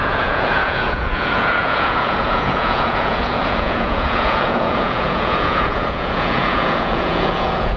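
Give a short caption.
Airbus A320-211 airliner's CFM56 jet engines running steadily as it rolls out along the runway after landing.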